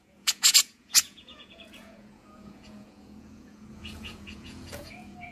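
Grey-cheeked bulbul (cucak jenggot) giving harsh, chattering calls: three loud sharp bursts about half a second in, then quieter rapid chatter, more rasping notes around the middle, and a fast pulsed chatter near the end.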